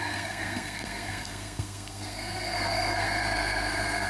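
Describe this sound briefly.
A woman's slow, faint yoga breathing, ujjayi style.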